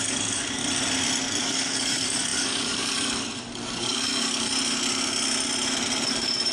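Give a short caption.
Homemade gouge made from a car piston pin cutting a spinning cumaru spindle on a wood lathe: a steady rough scraping of the tool on the wood over the lathe motor's hum.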